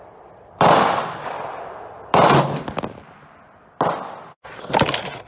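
Rifle shot from a .300 Win Mag Ruger American Go Wild fitted with a muzzle brake, about half a second in, with a long echoing tail. A second loud bang follows about two seconds in, with rattling after it. Then come knocks and handling sounds as the phone filming is toppled by the brake's sideways muzzle blast and picked up.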